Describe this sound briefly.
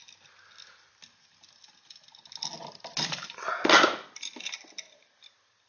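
Vinyl electrical tape being pulled off the roll and wrapped around the screw terminals of an electrical outlet.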